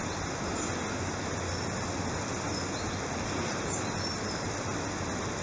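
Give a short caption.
Steady outdoor hiss of a grassy meadow, with a few brief high chirps scattered through it.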